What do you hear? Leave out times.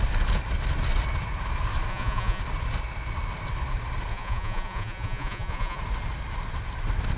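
Wind buffeting a body-mounted camera microphone on a moving motorcycle at about 45 km/h, over the steady running of the motorcycle's engine.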